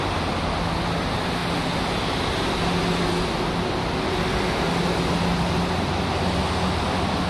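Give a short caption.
Steady road traffic on a multi-lane city road: a continuous hum of car engines and tyres as vehicles pass.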